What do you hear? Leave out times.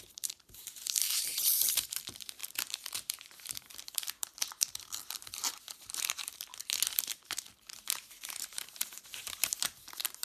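Foil wrappers of Magic.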